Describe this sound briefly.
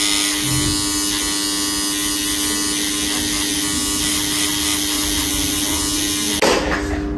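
Electric permanent-makeup pen buzzing steadily as its needle works the eyebrow.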